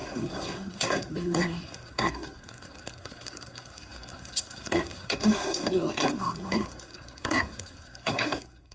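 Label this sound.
stirring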